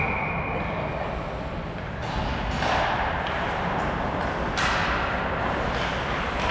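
Ice hockey game on the ice: a thud with a high thin tone ringing after it for about a second and a half, then skate blades scraping the ice in sharp swishes about three and five seconds in, over steady rink noise.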